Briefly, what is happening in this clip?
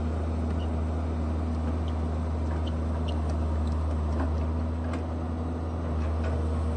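Caterpillar tracked excavator's diesel engine running steadily under load as the bucket digs and lifts soil, with a few faint clicks and knocks.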